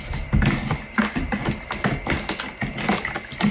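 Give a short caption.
Wooden spoon stirring lye into frozen almond milk cubes in a plastic pitcher.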